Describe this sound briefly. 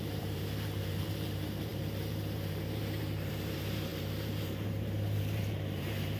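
Motorboat engine running steadily under way: a low, even drone with the rush of water and wind over it.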